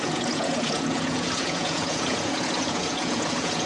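Water from a small artificial rock waterfall trickling and splashing steadily into its fish pool.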